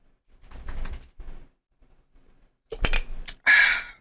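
A drink being sipped, then set down on a desk: quiet handling noise early on, then sharp knocks and clicks about three seconds in, followed by a short breathy exhale.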